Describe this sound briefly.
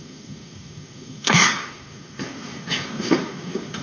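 A sharp click as a small hobby motor module flips a wall light switch, turning the light off.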